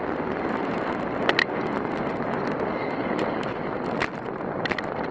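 Wind rushing over the microphone and tyre noise from a road bicycle rolling downhill at about 24 mph. A few sharp clicks or knocks come through about a second in and again near the end.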